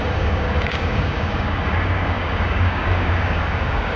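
Steady low rumble with hiss, and one sharp click about a second in.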